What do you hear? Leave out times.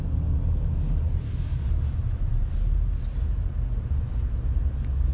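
A car moving slowly, heard from inside the cabin: a steady low rumble of engine and road noise.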